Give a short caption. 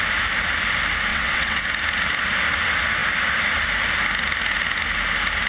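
Single-engine propeller aircraft in cruise flight, heard from a camera mounted outside on the wing: a steady engine and propeller drone mixed with rushing airflow.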